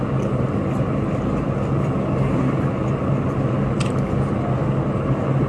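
A steady low mechanical hum, such as a fan or other household appliance running, with one faint click about four seconds in.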